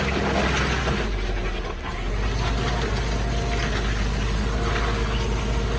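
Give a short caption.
Willys flat-fender jeep engine running at low revs.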